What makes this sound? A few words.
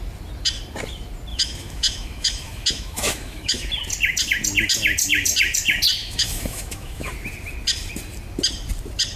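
prairie dog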